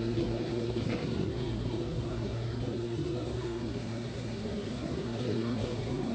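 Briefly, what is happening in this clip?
Hydraulic scrap metal baler running with a steady low hum from its power unit while the ejection ram pushes a compressed bale of metal shavings out of the chamber.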